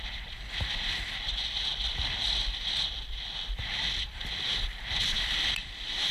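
Wind buffeting a head-mounted camera's microphone as the rider gallops on horseback, with the horse's hoofbeats thudding irregularly underneath.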